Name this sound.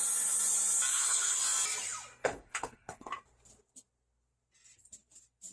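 circular saw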